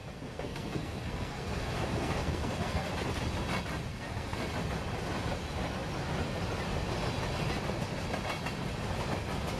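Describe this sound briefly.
Empty coal hopper cars of a CSX train rolling past close by: steel wheels running over the rails with a steady rumble and a stream of clicks from the wheels passing over the rail joints.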